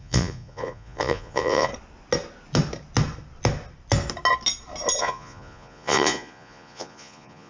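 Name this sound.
hammer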